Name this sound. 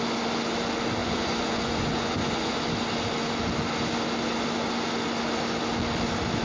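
truck engine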